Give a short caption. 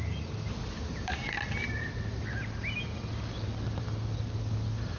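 Small birds giving short chirps over a steady low background rumble.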